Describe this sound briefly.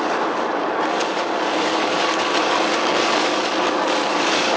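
Steady car interior noise while driving on a wet road: an engine drone under tyre hiss that swells and fades a few times.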